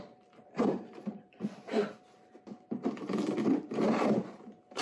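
Scissors cutting through the packing tape and flaps of a cardboard shipping box: a few separate short snips and scrapes, then a longer stretch of steady rasping cutting and cardboard rustling in the second half.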